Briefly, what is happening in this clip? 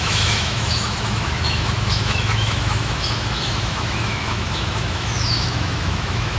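Birds chirping in short, scattered calls over a steady low rumble, with a few faint clicks from airline tubing and a plastic valve being handled.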